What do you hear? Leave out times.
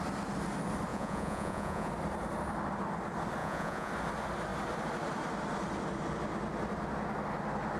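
Norfolk Southern diesel-electric locomotives passing close by: a steady, loud engine drone over the rumble of steel wheels on the rails.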